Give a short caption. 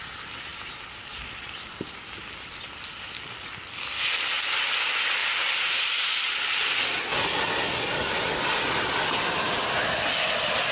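Hot oil sizzling and frying in a karahi over a wood fire, a steady hiss.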